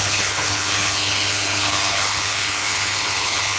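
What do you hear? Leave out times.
Electric hair clippers buzzing steadily while trimming chin and neck stubble.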